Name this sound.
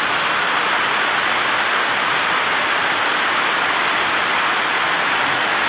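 dam spillway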